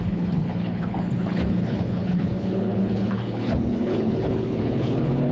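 A boat's outboard motor running steadily at low speed, its note shifting slightly about four and a half seconds in.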